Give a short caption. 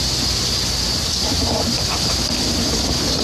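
A steady high-pitched insect chorus.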